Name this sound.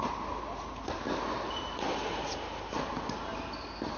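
tennis ball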